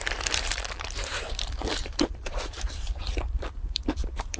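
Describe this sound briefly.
Close-miked mukbang eating: crunchy bites and chewing of a burger, mixed with crinkling of its paper wrapper and the packaging.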